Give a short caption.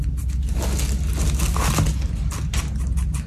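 Rapid scratchy strokes of a painting tool working acrylic paint across a surface, over a steady low hum.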